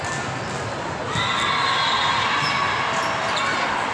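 Din of a crowded sports hall during volleyball play: many voices and shouts blending into a steady roar, with sharp smacks of volleyballs being hit. The noise swells about one and a half seconds in.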